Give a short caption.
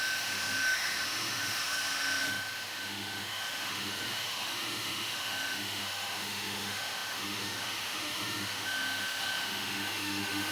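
Handheld hair dryer running steadily, blowing air with a low motor hum and a thin high whine over the rush of air.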